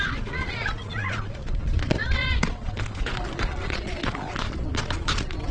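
Young female softball players' high voices calling and chanting. Two sharp knocks come a little after one and a half seconds in, then a run of sharp claps fills the second half.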